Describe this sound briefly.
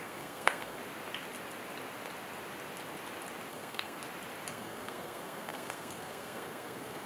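Back bacon sizzling in a ridged grill pan: a steady hiss of frying fat with scattered sharp pops and crackles, a few of them louder.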